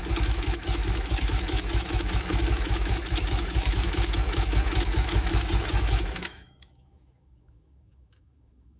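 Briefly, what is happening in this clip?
Norton Commando 850's parallel-twin engine turning over on a CNW electric starter.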